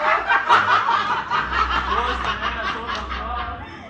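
A group of people laughing together, loud and continuous, with rapid bursts of laughter.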